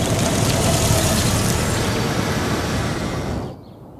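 A Lexus SUV driving by, a steady rush of tyre and engine noise. It fades over the last two seconds and cuts off abruptly just before the end.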